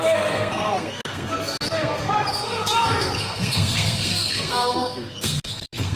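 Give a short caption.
Basketball bouncing on a hardwood court during live play, with repeated short knocks of the ball in a large gym hall, amid players' and spectators' voices.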